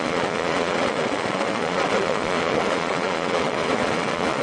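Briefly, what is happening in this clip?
Muddy water pouring out through the arched culverts of a concrete spillway and churning downstream: a steady, unbroken rush of water.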